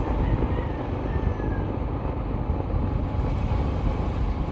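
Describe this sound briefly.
Steady low rumble of a vehicle driving along a concrete road, engine and tyre noise.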